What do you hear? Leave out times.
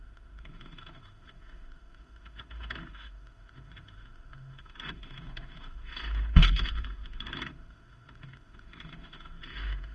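Muffled underwater sound heard through a GoPro's waterproof housing mounted on a halibut spreader rig: irregular clicks and knocks from the rig and housing, with a few louder thumps, over a faint steady hum.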